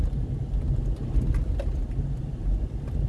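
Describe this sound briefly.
Steady low rumble of a car driving over an unpaved, rutted dirt road, heard from inside the cabin, with a few faint clicks or rattles.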